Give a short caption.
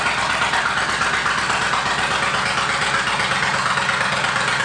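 Kawasaki Vulcan 1600 Classic's V-twin, fitted with Vance & Hines pipes, being started.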